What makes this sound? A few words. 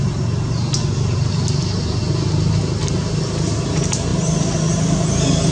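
vehicle engine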